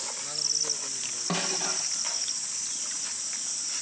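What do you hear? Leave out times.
Insects in a steady, high-pitched outdoor chorus.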